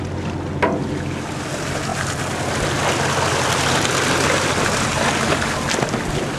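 Wind and sea water washing along a sportfishing boat's hull, growing louder in the middle, with a yellowfin tuna splashing at the side as it is gaffed.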